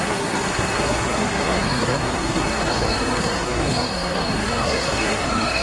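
Steady, loud rushing noise with thin, high-pitched squeals that come and go from about one and a half seconds in.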